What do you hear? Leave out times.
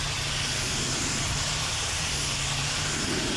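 Compressed-air spray gun hissing steadily as it sprays primer onto a car body panel.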